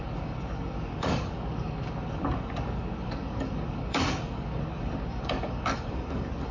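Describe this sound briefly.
Sharp plastic clicks and snaps as pliers cut and push out the clips on a BMW's active grille shutter parts.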